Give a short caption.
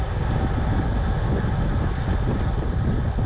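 Steady wind rushing over the microphone of a camera carried on a moving bicycle, a constant low rumble at riding speed.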